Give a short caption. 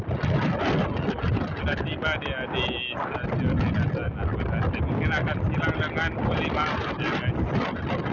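Wind buffeting the microphone of a moving motorcycle, with the engine running underneath.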